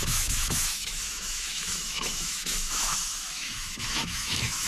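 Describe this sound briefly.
A cloth wiping mineral oil over an oak chopping board.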